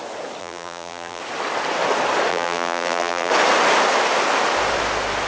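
Small waves washing up onto a sandy beach, one wash swelling about one and a half seconds in and fading away near the end.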